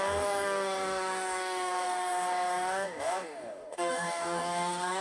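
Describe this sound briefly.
Two-stroke chainsaw bucking logs.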